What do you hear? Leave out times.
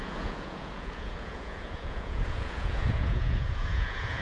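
Cars passing one after another on the road alongside, each a swell of tyre and engine noise that rises and fades away, about six in all.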